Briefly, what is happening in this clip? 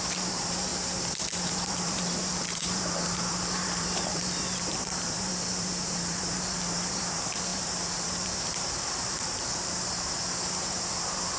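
Steady drone of crickets and other insects with a low hum underneath, broken a few times by sharp snaps and crackles from the twigs of a small kindling fire as it is fed and catches.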